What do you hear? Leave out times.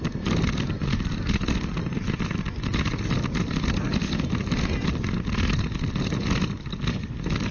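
Wind buffeting the microphone of a camera mounted on the handlebar of a moving bike: a steady, fluttering rumble.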